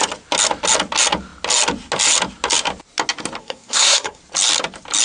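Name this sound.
ratchet wrench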